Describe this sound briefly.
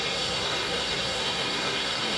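Small wood lathe running steadily with a bottle stopper on the spindle.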